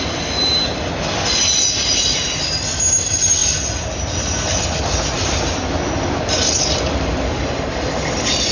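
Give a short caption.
Freight train of autorack cars rolling past on a curve, its wheels squealing against the rail in high, wavering tones that come and go over a steady rolling rumble.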